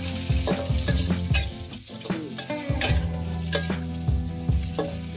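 Sliced red chilies sizzling in hot oil in a steel wok, with a metal spatula stirring them, giving repeated scrapes and taps against the pan.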